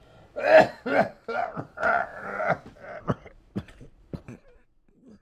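An old man coughing and clearing his throat: a run of about five harsh coughs, followed by a few short clicks.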